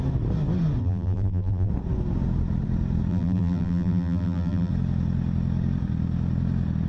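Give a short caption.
Motorcycle engine running steadily, with wind on the microphone.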